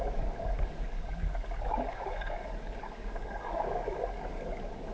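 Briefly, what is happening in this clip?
Muffled underwater water noise picked up by a submerged camera.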